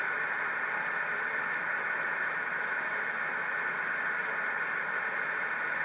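Steady hiss from an amateur radio receiver on 6-metre upper sideband, cut off above and below by the narrow SSB filter. No signal comes through: the caller that the Trinidad station is answering is not heard at this end.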